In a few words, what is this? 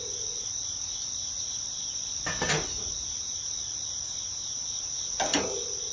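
toy tractor motor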